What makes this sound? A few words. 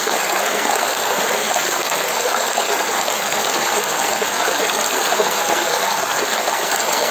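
stream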